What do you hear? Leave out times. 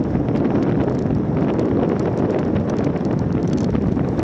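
Wind buffeting the microphone of a cyclist's camera while riding on the road: a steady rumbling rush with scattered faint ticks.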